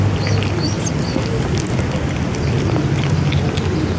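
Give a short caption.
Two cats chewing wet cat food from a plastic tub: many small, quick clicks of chewing over a steady low hum.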